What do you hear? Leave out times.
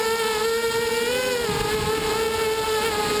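QAV250 racing quadcopter's four brushless motors and propellers whining steadily, heard from a GoPro mounted on the drone, the pitch wavering up and down as the throttle changes through the laps. Low wind rumble on the microphone underneath.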